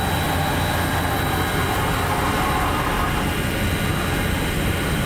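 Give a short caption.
Vacuum pump truck running with a loud, steady drone while it pumps out a grease trap.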